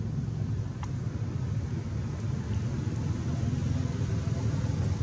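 Steady low rumble of outdoor background noise, even throughout, with a faint click about a second in.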